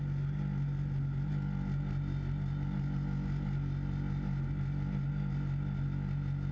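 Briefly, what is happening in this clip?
Car engine idling steadily, heard from inside the car.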